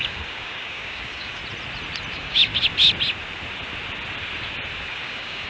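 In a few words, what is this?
osprey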